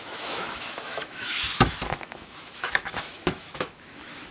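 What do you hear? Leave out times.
Cardboard and paper being handled: a cardboard mailer opened and a pack of printed folded note cards unwrapped.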